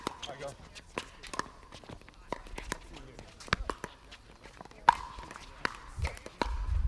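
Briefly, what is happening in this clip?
Pickleball paddles hitting a hard plastic ball in a doubles rally: a string of sharp, hollow pocks coming in quick exchanges, with pauses between points. Short bursts of low rumble come in a few times.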